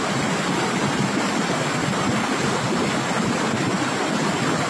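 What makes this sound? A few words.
stream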